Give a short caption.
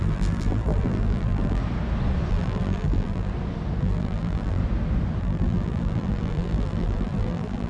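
Steady low outdoor rumble, with a few faint clicks scattered through it.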